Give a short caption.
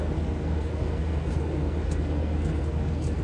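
Steady low rumble of car engine and road noise heard inside the cabin of a moving car.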